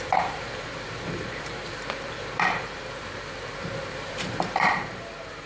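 Cooked chickpeas rubbed between the palms to slip off their skins, with a few light clinks as loose chickpeas drop onto a ceramic plate.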